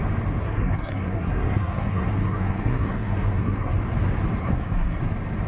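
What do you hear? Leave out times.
Steady low rumble of a car driving, heard from inside the cabin: engine and tyre noise on a damp paved road.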